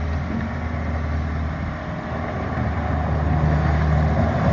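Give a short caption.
Bobcat S205 skid steer loader's diesel engine running as the machine drives and turns, a steady low hum that swells in loudness at times as it works. There are a few brief knocks.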